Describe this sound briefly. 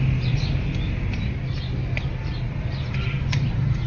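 Outdoor ambience: a steady low rumble, like distant traffic, with small birds chirping in many short calls throughout and a few light clicks.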